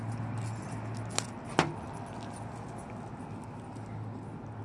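Scissors snipping at a small cardboard box, two sharp clicks close together about a second in, over steady background noise.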